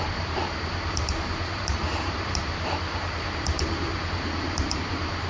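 Computer mouse button clicking: about eight sharp clicks, several coming in quick pairs, over a faint steady room hum.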